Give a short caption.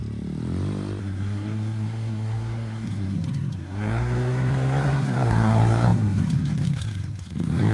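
Pit bike engine revving up and down over and over as it is ridden, its pitch rising and falling with the throttle.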